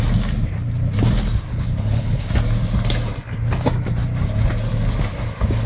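Suzuki SJ-type small 4x4's engine running steadily at low revs as it crawls down a rocky trail, with scattered clicks and knocks.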